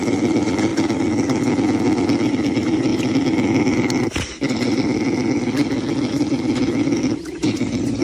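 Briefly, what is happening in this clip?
Brown bear cub giving a steady, motor-like hum as it sucks on a man's hand: the contented suckling hum of a bear cub.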